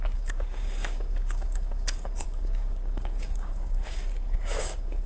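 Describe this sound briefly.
Close-up chewing and crunching of a crisp pastry tart shell filled with cream.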